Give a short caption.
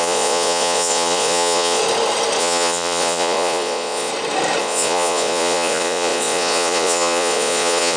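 Small electric motors and gearing of radio-controlled model construction machines whirring steadily over a constant hum, with scattered light clicks.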